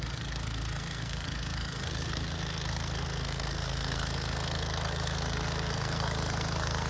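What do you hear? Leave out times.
Garden tractor engine running steadily.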